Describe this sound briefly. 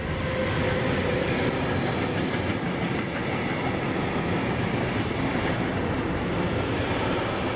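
Electric freight train passing close by.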